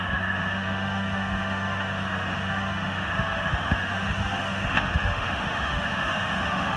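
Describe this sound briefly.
New Holland T7.270 tractor working in the field, pulling a Kuhn power-harrow combination drill; its six-cylinder diesel engine runs steadily under load, a low engine drone with a steady higher whirr above it.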